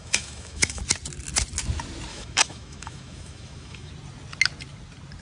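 Small hand shears snipping: several sharp, quick cuts through a green plant stem, then one louder snip through a plastic drinking straw near the end.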